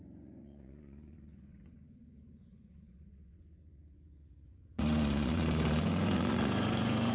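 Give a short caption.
Harley-Davidson Heritage Classic's Milwaukee-Eight V-twin running through a Rinehart exhaust, in a series of edited clips. It starts faint and builds, with two loud bursts of revving that start and stop abruptly.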